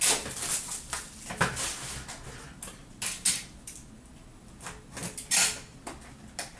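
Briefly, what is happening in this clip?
Hockey card packs and their small cardboard box being torn open and handled by hand: scattered sharp crinkles, tears and clicks of wrapper and cardboard.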